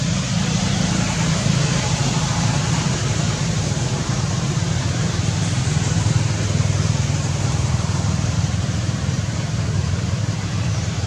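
Steady outdoor background noise: a constant low rumble under an even hiss, with no distinct events.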